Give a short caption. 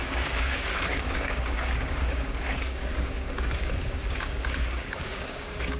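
Wind rumbling hard on the camera microphone during a mountain bike ride on a dirt trail, with the hiss of tyres on the dirt and small clicks and rattles from the bike.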